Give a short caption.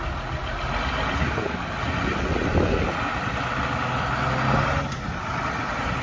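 Heavy diesel engines of a bulldozer and dump truck working.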